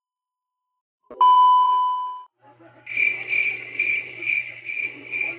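A loud single beep lasting about a second, then cricket chirps repeating about twice a second over a low hum, typical of an edited-in 'awkward silence' crickets effect.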